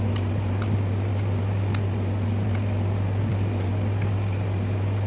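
Steady low hum, with a few scattered small clicks and scrapes from a blade trimming a flexible plastic sheet disc by hand.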